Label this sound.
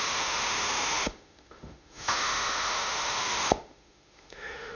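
mouth atomizer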